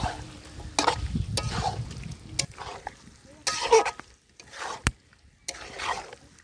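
Chicken being stirred and scraped in a pot as it is stir-fried in the spice masala, in about half a dozen separate scraping strokes. A quick cluster of sharp clicks comes near the end.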